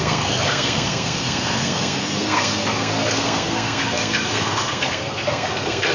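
Food sizzling in large woks, with metal spatulas clinking and scraping a few times, over a hubbub of voices.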